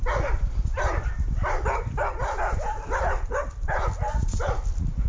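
Dogs barking and yipping over and over, about three short barks a second.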